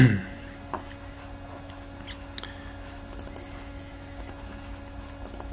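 Computer keyboard and mouse clicks, some single and some in quick clusters of two to four, over a faint steady hum. A louder short thump comes right at the start.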